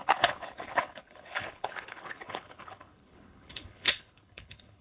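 Brass .357 Magnum cartridges clinking and rattling in their box and plastic tray as the ammunition is opened and handled, with one sharp click about four seconds in.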